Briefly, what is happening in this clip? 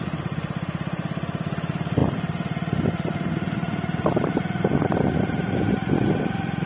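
Motorcycle engine running steadily as it rides along, its firing heard as a fast even pulse.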